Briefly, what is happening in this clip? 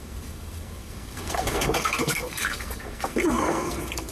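Water sloshing and trickling in a bucket in two spells as a sponge is rinsed and wrung out, with a couple of light clicks before and small knocks after.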